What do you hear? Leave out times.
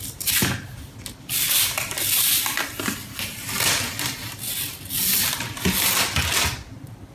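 Adhesive lint roller being worked over a foam play mat.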